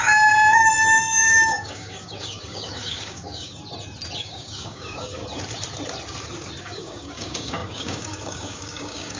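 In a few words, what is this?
rooster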